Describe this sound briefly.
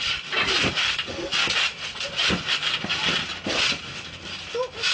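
Trampoline bouncing under two jumpers.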